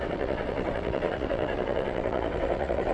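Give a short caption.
A long train of large-scale model freight cars rolling along the track.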